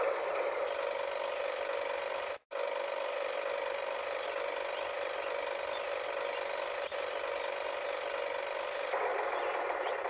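Small DC motor and its plastic gear train in a homemade toy tractor, whirring steadily as the tractor drives along, with a short break about two and a half seconds in.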